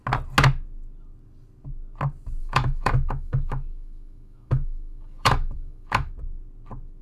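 Clear acrylic stamp block knocking down onto a Stampin' Up! Classic ink pad, about a dozen irregular taps, as a photopolymer stamp is inked.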